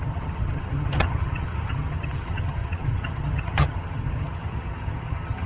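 Car driving, a steady low rumble of engine and road noise heard from inside the cabin. Two sharp clicks land about two and a half seconds apart, with a run of faint, quick ticks between them.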